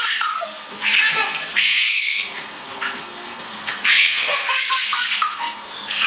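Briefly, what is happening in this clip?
Baby laughing in repeated bursts of giggles, each a run of quick rising and falling peals, again and again.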